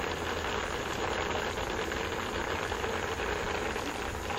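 HHO electrolyzer cell fizzing steadily as it makes gas while drawing about 16 amps, over a low hum.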